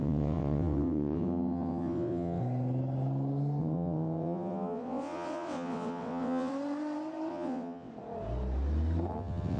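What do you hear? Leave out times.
A line of sports cars pulling away one after another, each engine revving up and climbing in pitch as it accelerates past.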